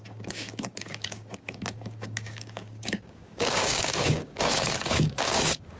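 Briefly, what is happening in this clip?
Hands squeezing, kneading and pressing slime: wet squishing and crackling pops in irregular bursts.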